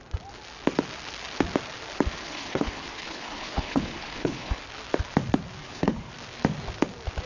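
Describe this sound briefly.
Fireworks display.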